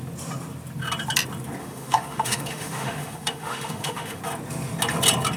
bed frame installation, Istanbul
installation made from junk found at an abandoned house on Bugazada. Object were moved in the space by Muharrem and John.
Gönüllü Cd, Burgazada, Turkey, 22 February, 15:12